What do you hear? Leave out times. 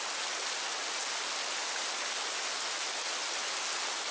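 Steady rain falling, a constant even hiss with no thunder or other events.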